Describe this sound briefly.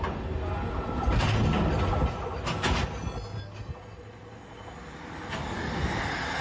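Loaded ballast hopper wagons of a freight train rolling slowly past, their wheels giving a series of irregular clunks and knocks over rail joints above a low rumble.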